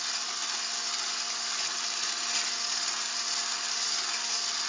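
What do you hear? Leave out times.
Electric hand mixer running steadily, its beaters creaming ghee, oil and powdered sugar in a bowl.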